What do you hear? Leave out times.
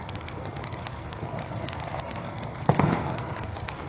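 Fireworks going off.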